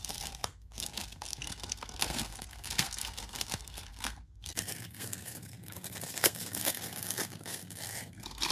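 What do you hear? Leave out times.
Clear plastic shrink wrap crinkling and tearing as it is pulled off a rolled canvas, a continuous run of small crackles with two brief breaks.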